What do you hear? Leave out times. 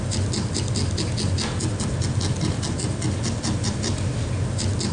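A barbed felting needle stabbing repeatedly into wool, tacking fibre into place.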